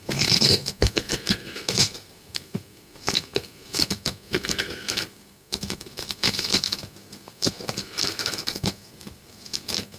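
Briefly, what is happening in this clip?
Maine Coon cat biting and clawing a catnip sack.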